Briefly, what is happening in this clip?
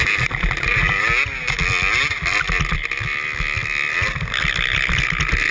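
Motocross motorcycle engines running hard and revving up and down, with wind buffeting the microphone. The engines are towing skiers on ropes over a snowy race track.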